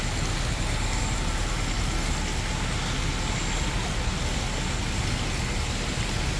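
Steady low rumble of city traffic, with no single sound standing out.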